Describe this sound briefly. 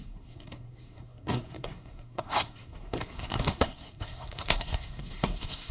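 Packaging of a sealed Bowman Chrome trading-card box being torn open and handled: irregular plastic crinkling and tearing with scattered sharp crackles, over a faint steady low hum.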